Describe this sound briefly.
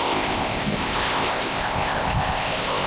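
Wind buffeting the microphone over a steady rush of sea water.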